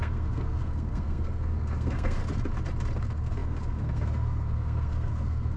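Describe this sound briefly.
Semi-trailer truck's engine running steadily under load, with frequent rattles and knocks as the truck jolts over a rough dirt track.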